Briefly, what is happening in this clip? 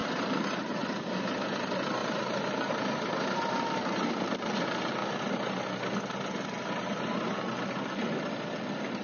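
Swaraj 843 XM tractor's diesel engine running steadily under load while pulling a loaded trolley.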